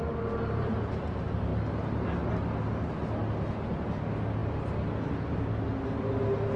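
Steady low engine-like hum under continuous outdoor background noise.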